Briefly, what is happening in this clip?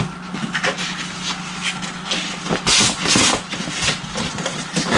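Zipper on an overstuffed fabric worm-bag lid being worked shut in short rasping pulls, with fabric rubbing and scraping between them; the lid is straining over the overfilled bag.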